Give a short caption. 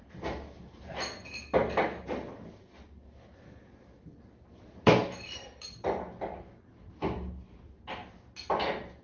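Irregular metallic clinks and knocks of hand tools, a wrench among them, working at a glass door's bottom pivot hinge and set down on a tile floor. A few sharper knocks stand out among lighter clinks.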